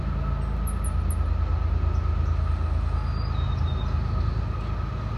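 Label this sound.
vehicle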